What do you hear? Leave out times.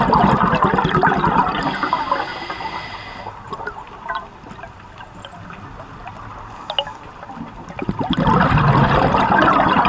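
A scuba diver breathing through a regulator underwater.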